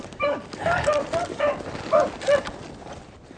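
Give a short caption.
Beagles baying on a rabbit's track, a run of short repeated bawls that shows the hounds are running the scent.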